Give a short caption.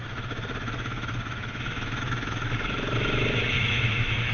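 Husqvarna 701 Enduro's single-cylinder four-stroke engine running steadily at low revs while the bike rides a gravel track, heard from a camera mounted on the bike.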